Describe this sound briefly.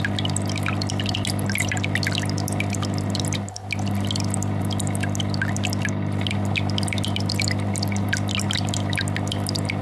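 Aquarium air bubbler and vibrating fish-tank filter: a steady low hum from the filter with a constant stream of small bubble pops and drips on top.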